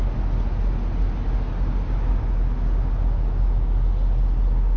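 Ford Mustang GT's 5.0-litre V8 idling with a steady low rumble, left running while the car is flat-towed behind another vehicle; the onlooker guesses this keeps the transmission lubricated.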